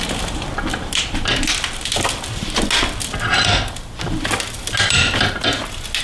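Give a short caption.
Bench vise being cranked tight on an old mobile phone: the vise's sliding handle bar clinks and clanks against its ends as it is turned, with sharp knocks and cracks at irregular intervals as the jaws squeeze the phone.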